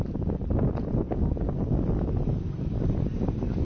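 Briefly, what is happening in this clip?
Strong wind buffeting the microphone: a loud, steady low rumble.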